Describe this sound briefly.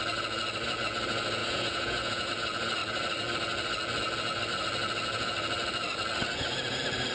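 Electric motor and gearbox whine of an RC scale 4x4 crawler, heard from inside its hard body while it drives.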